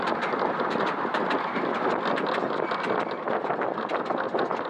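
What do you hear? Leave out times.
Miniature railway train running along narrow-gauge track.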